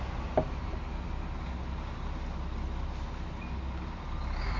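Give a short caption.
Heavy dump truck diesel engines running, a steady low rumble that swells louder several times.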